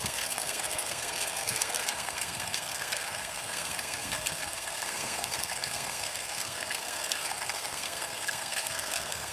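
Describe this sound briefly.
Bicycle rolling along an asphalt path, with a steady mechanical whirr of the chain and hub.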